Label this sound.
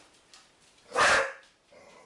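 dog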